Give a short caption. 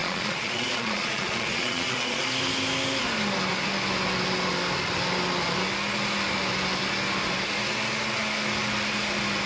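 Countertop blender with a glass jar running, blending onion, garlic, oil and vinegar into a dressing.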